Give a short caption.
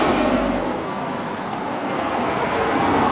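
Road traffic: several vehicles, including a small truck, drive past one after another, each swelling up and fading away.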